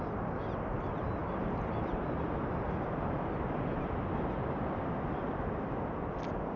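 Steady rushing noise of wind on the microphone and water around a fishing kayak on open sea, with a single sharp click about six and a half seconds in.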